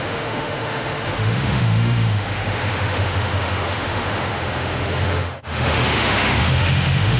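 Mercedes-Benz C63 AMG Black Series' 6.2-litre V8 burbling through an aftermarket iPE exhaust as the car moves off at low speed, the engine note swelling twice with throttle, about a second in and again near the end.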